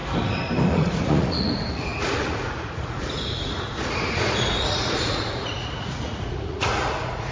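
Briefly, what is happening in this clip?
Squash rally.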